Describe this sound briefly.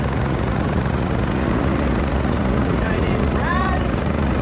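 Paramotor's Minari 180 single-cylinder two-stroke engine and propeller running steadily in flight.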